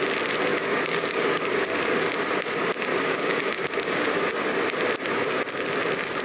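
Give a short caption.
Charcoal fire in a brick forge burning with a steady rush and constant small crackles and pops.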